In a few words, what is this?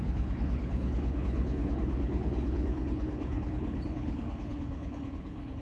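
vehicle engine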